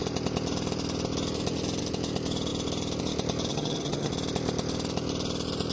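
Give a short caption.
PowerPod paramotor's engine and small ducted fan running at low throttle. Its pitch wavers.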